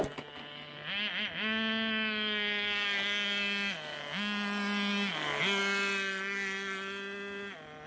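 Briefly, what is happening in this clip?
Small nitro glow engine of a Tamiya TNS-B radio-controlled car running at high revs, its pitch dipping briefly and coming back several times.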